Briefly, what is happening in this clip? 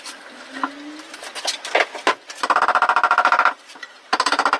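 Pine panels, rails and dowels being handled and fitted together during a glue-up.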